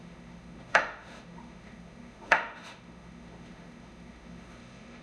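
Two knocks, about a second and a half apart, as a wavy crinkle-cutter blade is pressed through cooked carrot and strikes a wooden cutting board, over a faint low hum.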